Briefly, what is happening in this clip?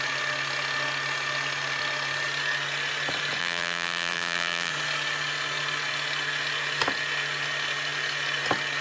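Electric mixer motor running steadily as it beats cake batter, a hum with a higher whine over it.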